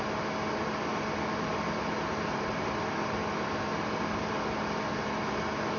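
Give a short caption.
Lane No. 1 circular sawmill running steadily under power, with a steady hum.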